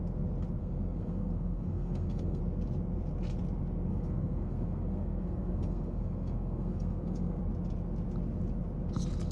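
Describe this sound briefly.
Cabin noise of a Queensland Rail Electric Tilt Train under way, heard from inside the carriage.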